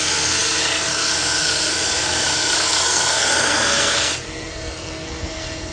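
A 16-by-32 drum sander sanding a curved wooden piece as it feeds through: a loud, steady rushing hiss that drops about four and a half seconds in to the machine's quieter running hum once the piece has cleared the drum.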